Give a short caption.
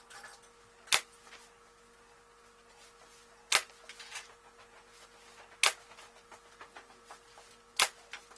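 Staple gun firing single staples into a wooden carriage-top bow, fastening a fabric headliner.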